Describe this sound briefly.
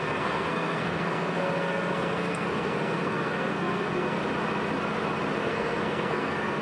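Engine of a KiHa 200 diesel railcar pulling under power, heard from inside the cabin over the rail and running noise.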